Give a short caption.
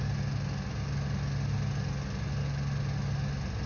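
Tormach PCNC 440 mill's spindle running a Tormach Superfly fly cutter on a very light final surfacing pass across brass bar.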